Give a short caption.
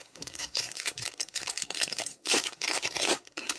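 Foil wrapper of an Upper Deck hockey card pack being torn open and crinkled.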